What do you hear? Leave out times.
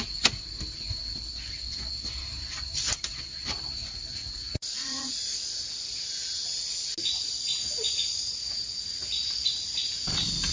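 Insects trill steadily in the surrounding forest, a single high unbroken tone.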